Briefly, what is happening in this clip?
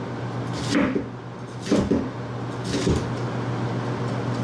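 Chef's knife slicing a green bell pepper into strips on a plastic cutting board, each cut ending in a sharp knock of the blade on the board, about seven knocks at uneven intervals.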